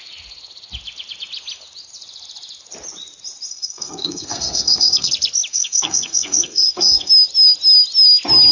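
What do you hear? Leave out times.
Budgerigar chirping.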